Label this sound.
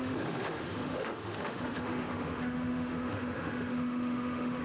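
locomotive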